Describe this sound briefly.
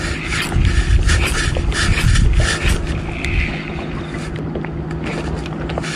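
Clothing rustle and rod-handling noise rubbing close to a body-worn camera as an angler jerks an eging rod, with scattered small clicks and a faint steady hum underneath.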